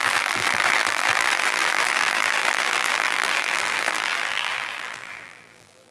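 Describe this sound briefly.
A large audience applauding, dense clapping that starts at once, holds steady.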